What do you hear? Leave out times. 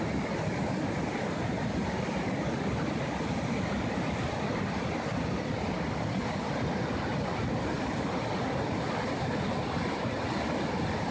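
Štrbački buk waterfall and the Una river's rapids in high water after rain: white water rushing loudly and steadily.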